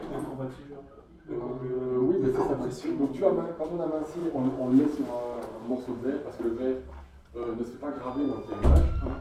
Quartier du Biéreau, Ottignies-Louvain-la-Neuve, Belgique - Technical debate
Two persons discussing in the corridors, about something complicate and very technical. I seems it's about three-dimensional printers.
Ottignies-Louvain-la-Neuve, Belgium, 11 March 2016, ~14:00